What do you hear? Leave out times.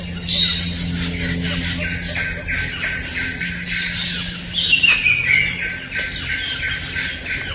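Forest insect and bird chorus: a steady high-pitched insect whine over a fast pulsing chirr.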